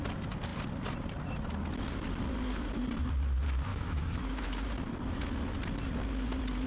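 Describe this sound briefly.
SANY SY155U excavator's diesel engine running steadily close by, a low rumble with a held hum, overlaid by scattered cracks and clicks of wood debris being handled.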